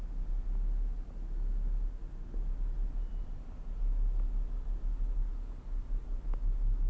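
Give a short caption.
Steady low rumble inside the cab of a diesel-powered railway OHE inspection car.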